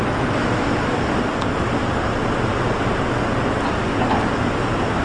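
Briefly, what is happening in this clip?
Steady rushing noise from a commercial kitchen's gas range, its burners lit under frying pans.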